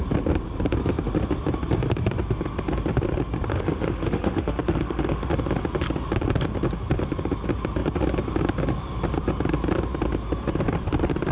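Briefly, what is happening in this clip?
Aerial fireworks show: a continuous barrage of shell bursts and crackle, with no gaps between the bangs.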